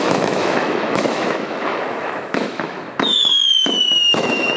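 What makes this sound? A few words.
fireworks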